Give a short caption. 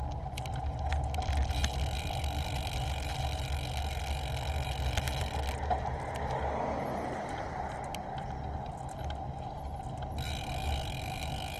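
Wind buffeting the action camera's microphone over the tyre noise of a bicycle riding along a road.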